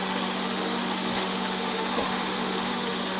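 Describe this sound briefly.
A 70-year-old 8 mm film projector running: a steady motor-and-fan hum with a strong low tone over an even mechanical whirr.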